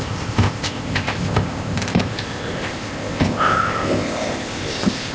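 A steady low hum with scattered small clicks and knocks, and one sharper click near the end.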